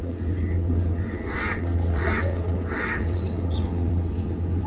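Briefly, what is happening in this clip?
WDP3A ALCO diesel locomotive heard from afar as a steady low engine rumble, with crows cawing a few times.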